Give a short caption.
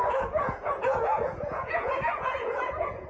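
A large pack of shelter dogs barking all at once, many voices overlapping in a continuous chorus that never lets up.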